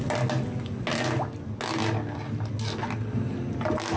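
A spoon scraping and stirring in a stone-coated pot of broth, dissolving tom yum paste, in a few short scrapes over a steady low hum.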